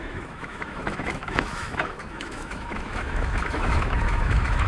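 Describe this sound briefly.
Mountain bike rolling fast down a rocky dirt singletrack: tyre noise and wind rushing over the helmet or chest camera's microphone, with scattered knocks and rattles from the bike over stones.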